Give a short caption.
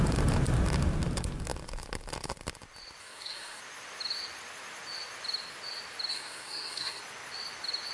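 Burning paper fire.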